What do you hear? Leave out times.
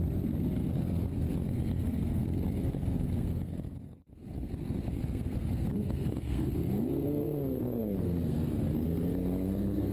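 Motorcycle engine running at riding speed with heavy wind rush.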